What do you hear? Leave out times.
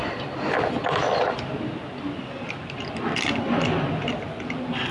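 Wet slate pencil handled and rubbed between fingers over a plastic basin: scattered sharp clicks and light scrapes.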